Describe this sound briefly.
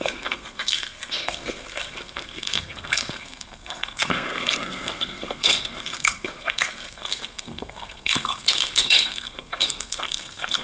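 Close-miked eating: fingers picking apart grilled masgouf fish and rice on a metal serving tray, with a spoon clinking and scraping on the metal and chewing in between. Irregular small clicks and taps, a few of them sharp.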